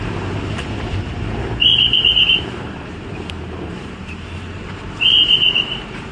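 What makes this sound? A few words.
whistle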